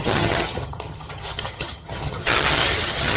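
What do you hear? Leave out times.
Rustling and scraping while handling potting soil and a plastic plant pot.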